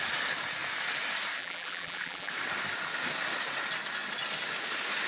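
Skis sliding over packed snow, a steady hiss and scrape.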